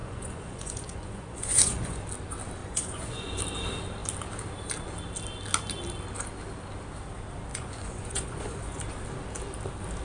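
Close-miked eating by hand: wet squishing as fingers mix and scoop rice with chana masala curry, and chewing with scattered small mouth clicks. There is a crisp bite into a green chili near the middle.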